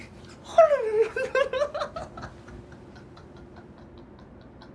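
A man laughing: a high laugh that slides down in pitch in quick pulses and dies away about two seconds in. After it, a faint regular ticking, about four ticks a second.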